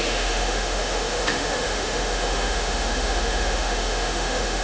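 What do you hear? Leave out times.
Steady hiss of steam escaping from a stationary Black 5 steam locomotive, from around its cylinders at the front end.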